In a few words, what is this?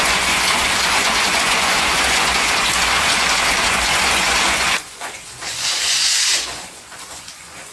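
rain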